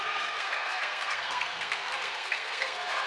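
Ballpark crowd applauding after an out, an even wash of clapping and crowd noise with faint voices mixed in. It breaks off briefly near the end.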